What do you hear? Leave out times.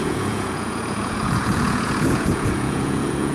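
Honda Dio scooter's engine running steadily at low speed in traffic, a low even hum.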